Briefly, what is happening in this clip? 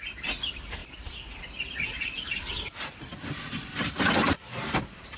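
Birds chirping faintly, with a few light knocks.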